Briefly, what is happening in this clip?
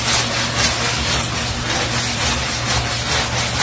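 Scrubbing of a wet wooden floor: repeated rubbing strokes, over a steady low hum.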